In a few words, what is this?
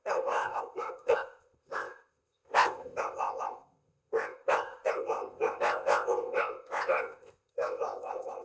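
dog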